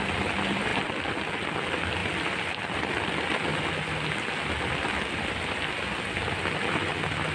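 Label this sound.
rain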